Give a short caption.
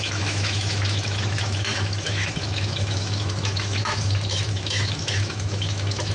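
An egg frying in hot oil in a wok, sizzling steadily.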